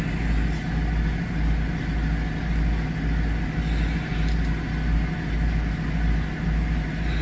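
A steady low rumble with a low hum, rising and falling gently in level.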